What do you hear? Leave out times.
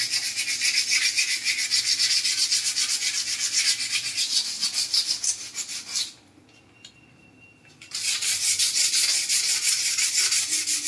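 A hand scrubbing hard-water stains off glazed wall tiles: quick, even rubbing strokes.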